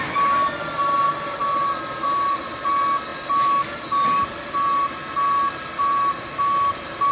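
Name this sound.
garbage truck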